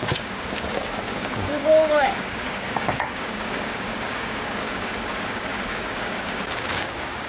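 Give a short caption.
Packing tape tearing and cardboard rustling as a firewood box is opened, with a few clicks. This gives way to a steady outdoor hiss broken by a couple of sharp knocks.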